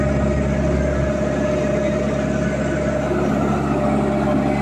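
Ajax self-loading concrete mixer's diesel engine running steadily at a constant speed, with a steady whine over the engine note.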